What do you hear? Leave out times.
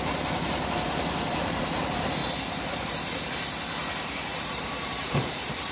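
Stationary diesel engine running steadily with an even low pulse, belt-driving a homemade bandsaw mill.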